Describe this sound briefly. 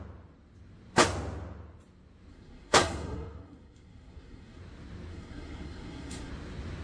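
A string of about eight sharp gunshots, each trailing off in a ringing echo.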